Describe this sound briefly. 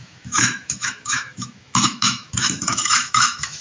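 A metal spoon stirring and scraping around a small ceramic bowl, making a rapid, uneven run of clinks and scrapes as oil and ground spices are mixed.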